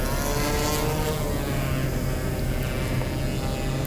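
DJI Matrice quadcopter drone's rotors spinning up and lifting off: a steady buzzing hum whose pitch rises in the first second, then holds.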